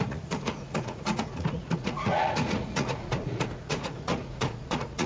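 A nail punching small holes through a newspaper sheet spread over a wooden beehive box: a quick, irregular run of sharp paper-piercing taps, about two to four a second.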